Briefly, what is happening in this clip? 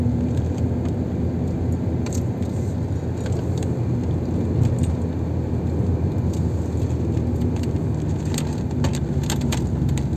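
Car driving, heard from inside the cabin: steady engine and tyre rumble with a faint hum, and frequent small rattles and clicks.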